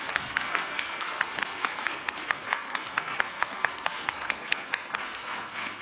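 Audience applauding, many hands clapping at an even level.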